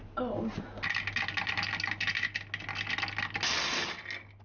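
Hand blender with a chopper attachment chopping nuts: hard pieces clatter rapidly against the plastic bowl, then the blade spins into a steadier whirr, stops briefly and starts again at the very end.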